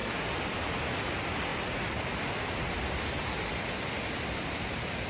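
Steady, unbroken rush of falling water from the Marmore Falls, with strong low rumble and no distinct events.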